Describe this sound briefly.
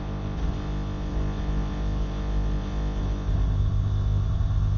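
Steady electrical mains hum with many overtones, picked up in the recording's microphone signal.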